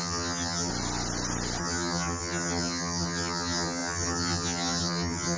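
Steady low electrical hum with a hiss of background noise: room tone, with no distinct handling sounds standing out.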